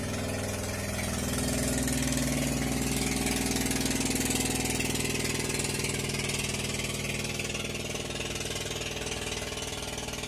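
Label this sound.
engine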